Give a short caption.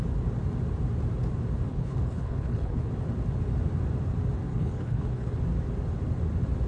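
Steady low rumble of a car driving on an open road, tyre and engine noise heard from inside the cabin.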